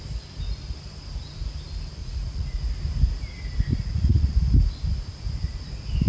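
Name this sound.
wind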